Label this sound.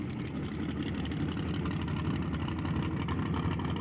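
race car engine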